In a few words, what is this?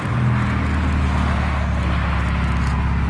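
car engine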